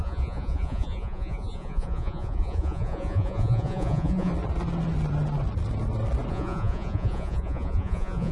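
Car engine and road noise heard from inside a slow-moving car, with the engine note rising about three seconds in as the car speeds up again.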